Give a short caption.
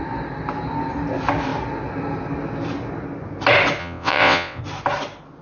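Kitchen knife slicing a cucumber on a cutting board: a few scattered cuts.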